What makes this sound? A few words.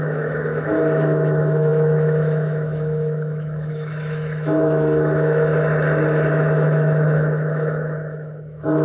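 bell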